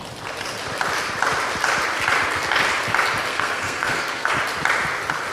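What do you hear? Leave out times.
Congregation applauding.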